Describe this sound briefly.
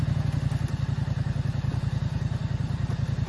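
ATV engine running at a low steady speed.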